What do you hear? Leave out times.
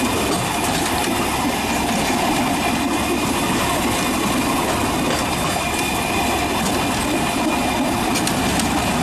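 A tourist train's carriages running along the track, heard from a carriage window: the steady running noise of wheels on rails, without a break.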